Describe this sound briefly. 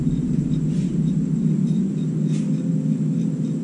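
Steady low droning hum.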